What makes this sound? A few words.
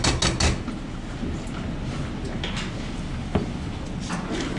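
saucepan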